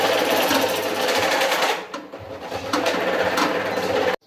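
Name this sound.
machine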